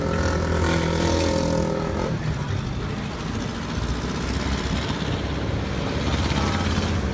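Road traffic: a motor vehicle's engine runs close by with a steady hum for the first two seconds or so, then fades into general traffic noise.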